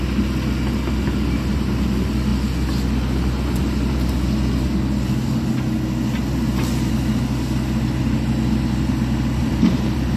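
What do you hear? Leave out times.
Sany SY80 excavator's diesel engine running steadily while clearing brush.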